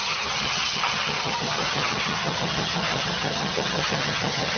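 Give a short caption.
Steam locomotive Bahamas, an LMS Jubilee-class 4-6-0, hissing steam steadily and loudly.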